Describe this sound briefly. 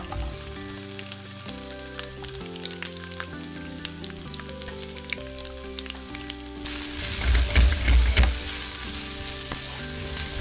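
Sliced onion sizzling in hot oil with minced garlic and dried red chili in a frying pan, stirred and scraped with a wooden spatula. The sizzle starts suddenly at the outset.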